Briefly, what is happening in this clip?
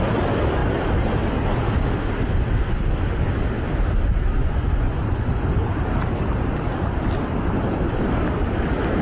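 Wind buffeting the microphone over the steady rush of surf breaking on the shore, an even, rumbling noise with no distinct events.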